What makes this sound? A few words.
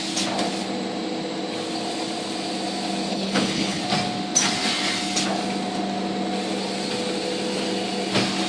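packaging machine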